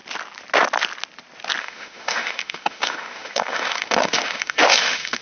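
Footsteps of two people walking on gravelly desert ground, a scuffing step about every half to two-thirds of a second at a steady walking pace.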